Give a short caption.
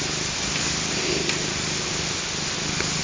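An elderly tabby cat purring steadily while being stroked.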